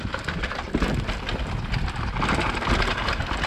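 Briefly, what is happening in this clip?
Mountain bike descending a rough dirt trail, heard from a handlebar-mounted action camera: wind rumbling over the microphone, tyres on dirt, and the bike's frame and chain rattling and knocking over bumps.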